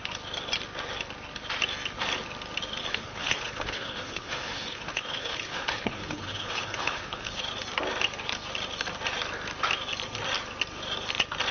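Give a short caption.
Homemade wood-and-wire kinetic sculpture in motion, its wire cranks and wooden wheels rattling and clicking continuously.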